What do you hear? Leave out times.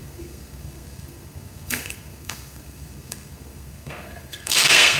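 Plastic lipstick tubes being handled and opened: a scatter of sharp clicks and snaps as caps are pulled off and cases worked.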